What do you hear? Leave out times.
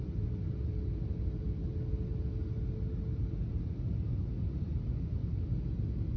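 Steady low rumble of engine and airflow noise in the cabin of an Airbus A320-family airliner, heard from a window seat on its descent to land.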